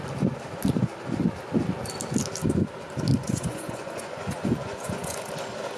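A boiled quail egg's shell being cracked and peeled by hand: small dry crackles and clicks of shell fragments, the clearest cluster about one and a half seconds in, among irregular dull bumps of handling.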